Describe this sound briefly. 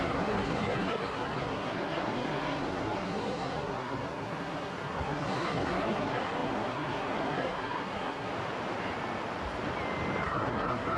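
Small waves washing onto a sandy beach, a steady surf noise with some wind on the microphone.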